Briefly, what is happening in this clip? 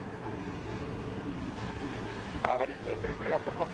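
Surf breaking against a rock breakwater, with wind buffeting the microphone.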